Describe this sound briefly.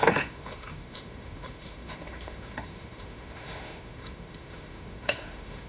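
Chewing of soft lasagna.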